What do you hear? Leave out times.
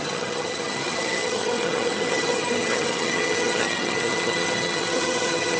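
Mini quadcopter's small motors and propellers whining at a steady pitch in flight.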